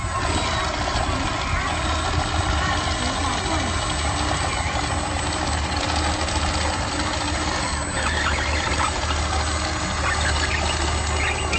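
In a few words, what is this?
RC bulldozer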